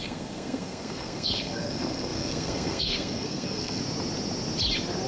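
Outdoor ambience under trees: a steady high insect drone, with a short falling bird chirp repeated four times, about every second and a half, over a low background hum of street noise.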